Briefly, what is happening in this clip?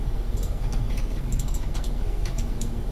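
Computer keyboard keys and mouse buttons clicking at irregular intervals as Blender shortcuts are pressed, over a steady low electrical hum.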